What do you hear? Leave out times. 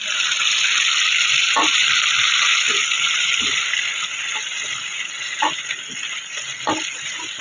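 Tomato wedges frying in hot oil in an aluminium wok.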